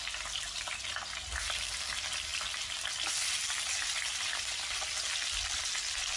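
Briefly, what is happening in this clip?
Fish steaks frying in hot oil in a pan.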